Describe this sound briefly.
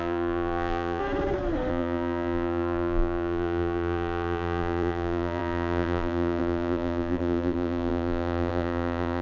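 Kawasaki Z800's 806 cc inline-four engine pulling away from low revs and accelerating.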